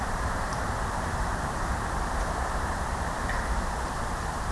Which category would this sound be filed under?
Soundscapes > Nature